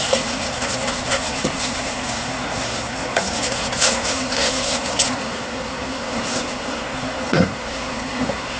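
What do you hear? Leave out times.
Cloth wiping inside a car's fuel-filler recess.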